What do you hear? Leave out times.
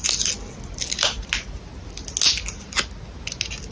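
Paper label being peeled and torn off a soft pastel stick by hand: a series of short, crisp paper tears and rustles.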